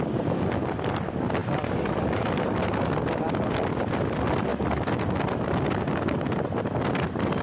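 Wind buffeting the microphone on a moving motorcycle: a steady, loud rumbling rush of air and road noise.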